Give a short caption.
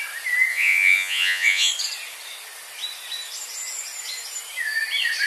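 Many small birds chirping and calling over one another in quick, short notes, over a steady high hiss.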